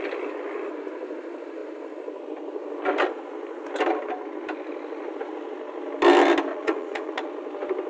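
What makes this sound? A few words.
tractor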